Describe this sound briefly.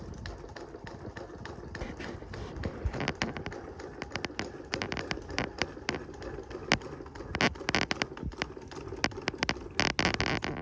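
Antique Grover & Baker No. 9 sewing machine stitching through fabric.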